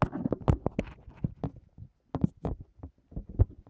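Handling noise from the recording device as it is moved and set in place: irregular knocks, bumps and scrapes close to the microphone, with one of the loudest knocks near the end.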